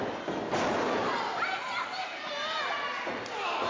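A wrestler's body slamming onto the ring mat with one sharp thud a little under a second in, over a crowd shouting and yelling.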